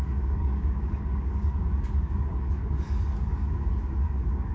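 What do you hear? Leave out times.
Cabin noise of a Boeing 737 MAX 8 taxiing: the CFM LEAP-1B engines run at low taxi power with a steady low rumble and a faint steady whine, and a few light ticks sound from the cabin.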